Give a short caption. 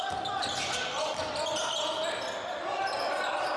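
Basketball game sounds in a large hall: the ball bouncing on the hardwood court with many short knocks, over a steady mix of crowd and player voices.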